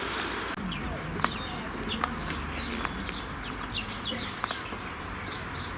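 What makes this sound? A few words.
bird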